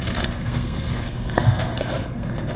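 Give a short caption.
Scattered light taps, clicks and rustles of a rolled diamond-painting canvas and its clear plastic cover being handled and unrolled, over a faint steady hum.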